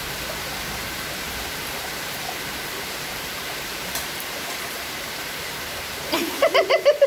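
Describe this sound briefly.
Steady rain falling, an even hiss.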